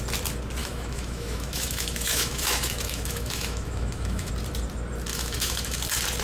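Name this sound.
foil wrapper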